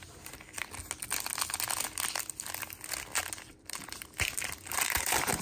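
Wrapper of a 2022 Donruss Football trading-card pack crinkling as gloved hands handle it and tear it open, a dense crackle that grows louder over the last second and a half.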